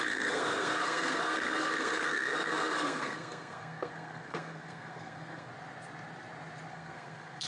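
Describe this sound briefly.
Electric mixer beating cake batter, running steadily.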